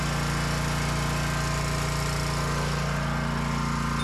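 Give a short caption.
Kawasaki FR651V V-twin engine of a zero-turn riding mower running steadily at an even speed.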